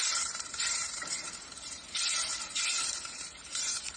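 A wooden spoon stirring arborio rice and simmering chicken stock in a pot, the rice being worked to release its starch. Soft, irregular scraping swishes, strongest near the start, about two seconds in and near three seconds.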